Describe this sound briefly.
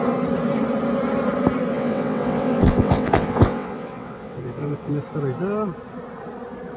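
Honeybees buzzing around their nest in a hollow tree, a steady hum over a constant high-pitched insect drone.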